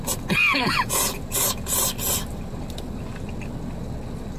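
A man slurping soba noodles: one loud slurp with a whistling, gliding pitch about half a second in, then a few shorter sucking slurps.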